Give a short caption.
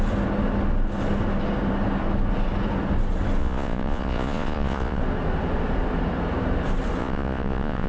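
Hino Poncho small diesel bus heard from inside the passenger cabin while under way: a steady engine hum over road and running noise.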